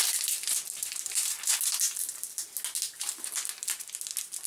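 Gift-wrapping paper crinkling and rustling in quick, irregular crackles as a small present is picked open by hand.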